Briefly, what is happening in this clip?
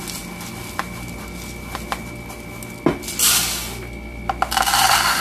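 Dry uncooked white rice poured from a plastic measuring cup into an empty nonstick saucepan. The grains hiss and rattle against the pan in about four short pours, with a few sharp clicks of the cup or grains on the pan.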